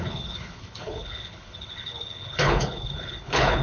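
Two heavy knocks about a second apart, each ringing briefly, as the pizza oven's metal door is handled and shut.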